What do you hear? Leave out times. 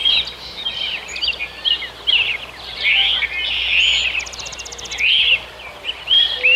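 Many songbirds singing and chirping at once, with quick high trills now and then, over a faint steady low hum.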